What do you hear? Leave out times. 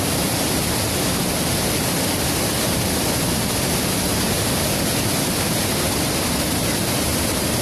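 Rushing river water, a steady even hiss with no breaks.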